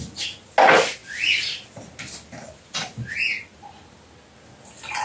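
Kitchen clatter from plastic containers and dishes being handled: two sharp knocks, at the start and about half a second in, then lighter rattles, with two short high chirps in between. A steady hum comes in near the end.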